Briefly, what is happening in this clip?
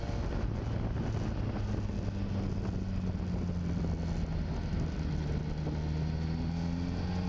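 Sport motorcycle engine running under way from the rider's seat, with wind rushing past.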